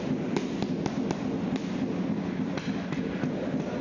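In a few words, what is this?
rubber mallet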